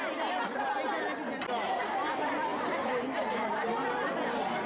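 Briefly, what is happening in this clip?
A crowd of many people talking at once, a dense, unbroken chatter of overlapping voices with no single voice standing out.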